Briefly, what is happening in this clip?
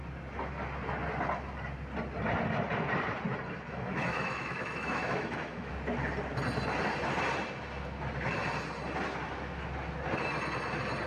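SANY hydraulic excavator's diesel engine running under load with its hydraulics working, while broken rock scrapes and clatters as the bucket digs into the pile and as a bucket load drops into the steel body of a dump truck.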